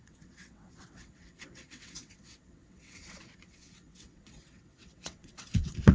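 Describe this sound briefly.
A baseball card pack's foil wrapper torn open and crinkled by hand.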